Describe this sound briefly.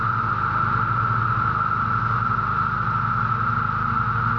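Dense chorus of Brood XIII 17-year periodical cicadas: a steady, unbroken high-pitched drone, with a low hum underneath.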